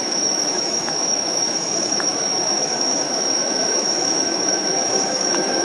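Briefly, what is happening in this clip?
Crickets trilling steadily on one high pitch through the night air.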